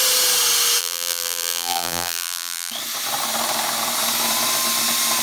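Electric drill with a spade bit boring a hole through a boat console panel: the motor whirs at a steady pitch, stops about one and a half seconds in, then runs again at a lower pitch and trails off near the end.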